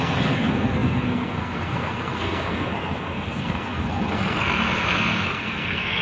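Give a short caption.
Eicher tipper truck's diesel engine running while the raised body tips its load of soil out.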